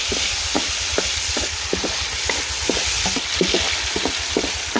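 Peeled almonds and raisins sizzling in ghee in a metal karahi while a wooden spatula stirs them: a steady hiss with many short, irregular clicks.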